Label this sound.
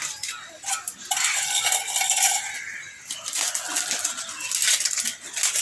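wrapper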